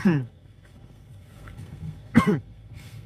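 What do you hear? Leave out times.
Cabin noise inside a Mercedes-Benz Sprinter minibus on the move: a steady low engine hum with road noise.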